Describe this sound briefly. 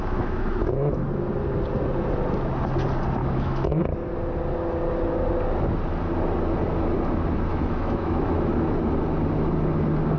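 B9 Audi RS4's 2.9-litre twin-turbo V6 heard at the tailpipe of its Milltek non-resonated sports exhaust while driving.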